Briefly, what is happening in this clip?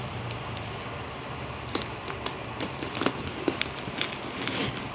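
Thin plastic wrapping crinkling and rustling as it is handled and pulled off a cardboard box, with many irregular sharp crackles.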